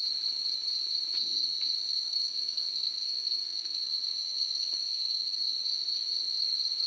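Night insect chorus: a steady, unbroken high-pitched trill at one pitch.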